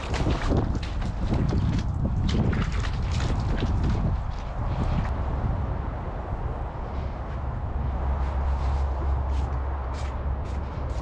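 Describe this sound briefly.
Hand car wash with a wet cloth and buckets of water: water sloshing and dripping.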